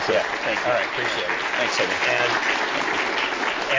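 Audience applauding steadily, with a laugh and faint talk from the stage over it.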